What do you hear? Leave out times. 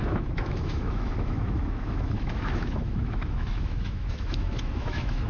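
Wind buffeting the microphone over a steady low rumble as a mountain bike rolls along a sandy dirt track, with frequent clicks and rattles from the bike over the bumps.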